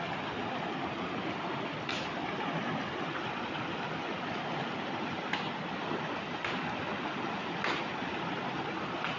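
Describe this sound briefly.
River rushing steadily over rocks.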